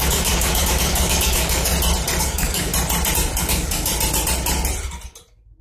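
The two-stroke engine of a Stihl BG 65 leaf blower, fitted with a replacement carburetor, running with a steady throb. About four and a half seconds in it stops, winding down over half a second.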